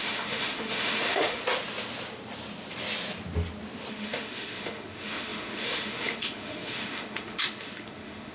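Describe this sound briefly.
Close handling noise: soft rustling with scattered sharp clicks and taps.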